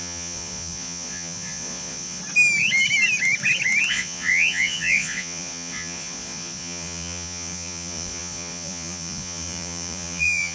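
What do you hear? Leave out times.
Pair of streamer-tailed tyrants calling in duet.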